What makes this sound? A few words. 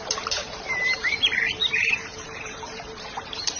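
leafbird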